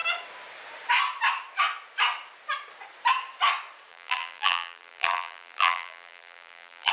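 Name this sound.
dog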